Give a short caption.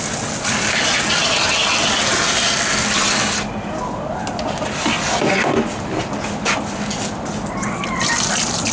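Running water rinsing a freshly eviscerated chicken carcass to wash off bile from a burst gallbladder.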